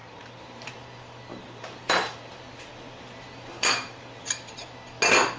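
Metal parts of a 3D printer kit, aluminium frame extrusions and loose hardware, clanking as they are moved and set down on a wooden workbench. There are three sharp clanks, about one and a half, three and a half and five seconds in, the last two with a brief metallic ring, and a few small clicks between them.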